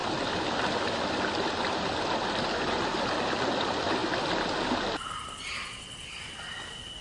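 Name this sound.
nature ambience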